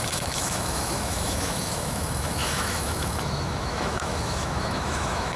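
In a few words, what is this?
cricket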